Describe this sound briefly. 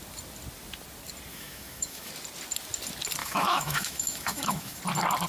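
Small dogs playing in deep snow, giving a few short cries.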